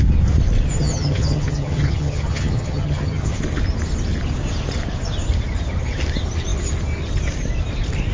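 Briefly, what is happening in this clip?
Birds chirping.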